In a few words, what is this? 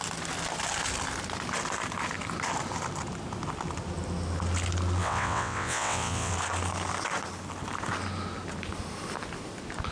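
footsteps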